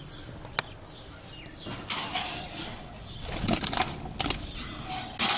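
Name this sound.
budgerigar chick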